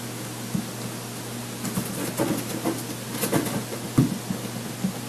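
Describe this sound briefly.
Light, irregular scratching and tapping on a cardboard box as fingers tease a kitten playing inside it.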